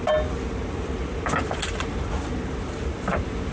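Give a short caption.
Metal clanks and knocks as a frying pan is set on a gas hob and handled.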